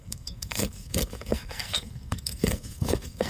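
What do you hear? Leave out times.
Large broad-bladed knife cutting grilled chicken breast on a wooden cutting board.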